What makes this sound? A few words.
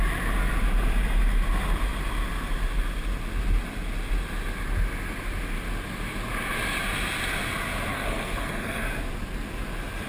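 vehicle engine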